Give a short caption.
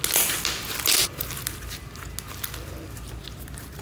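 Hands squeezing and pressing a thick slime flecked with small beads, giving clusters of sharp crackling pops.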